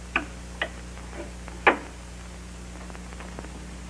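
Earpiece of an old wall telephone hung back on its hook with a click, followed by a few more knocks, the loudest about two seconds in, over a steady low hum.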